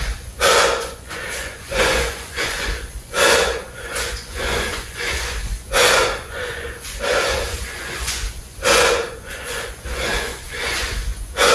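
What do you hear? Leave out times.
A man breathing hard during a set of alternating dumbbell snatches.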